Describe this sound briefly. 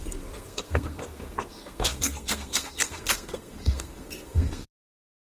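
Close-miked eating sounds: fingers squishing and mixing basmati rice with curry on a plate, with chewing and small clicks and smacks.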